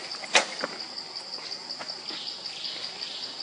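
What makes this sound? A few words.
insects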